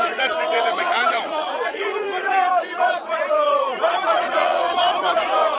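A crowd of protesters shouting and talking over one another, many voices at once.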